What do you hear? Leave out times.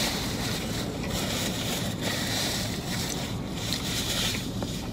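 Steady low rumble of a car cabin, with quiet chewing and a paper napkin rustling as hands are wiped, and a few small clicks.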